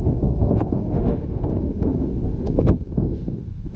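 Wind buffeting the camera's microphone, a loud, steady low rumble, with a couple of light handling knocks about a second in and near the end as the camera is moved.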